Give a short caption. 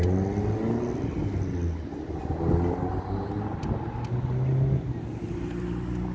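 Heavy diesel truck engine pulling away.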